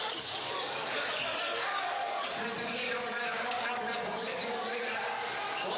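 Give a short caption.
A basketball being dribbled on a hardwood gym court during a game, its bounces mixed with constant overlapping voices of players and spectators, echoing in a large hall.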